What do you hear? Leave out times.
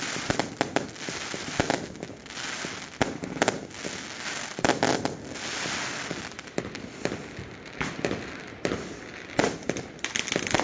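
New Year's fireworks going off close by.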